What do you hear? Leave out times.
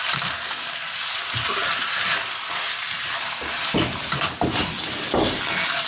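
Chicken pieces with carrots, potatoes and shiitake mushrooms sizzling as they fry in a pan, stirred with a silicone spatula that scrapes and knocks against the pan now and then.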